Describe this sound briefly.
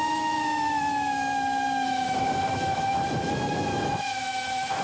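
Tiny Hawk 2 Freestyle FPV drone's small brushless motors and propellers, heard close from the onboard camera.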